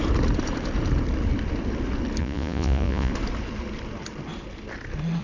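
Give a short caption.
Mountain bike ridden down a dirt and gravel trail: wind buffeting the helmet-camera microphone, tyres rumbling over gravel, and knocks and rattles from the bike over bumps.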